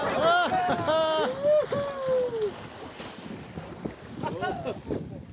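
Several people in a small open boat crying out in wordless surprise and delight, high shrieks and 'ooh' cries that arch up and fall away over the first three seconds, as a gray whale at the boat's side sprays them with its blow. Water washing against the boat and wind on the microphone carry on underneath.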